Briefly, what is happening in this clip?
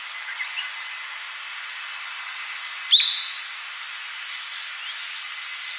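Ishigaki Brown-eared Bulbul calling.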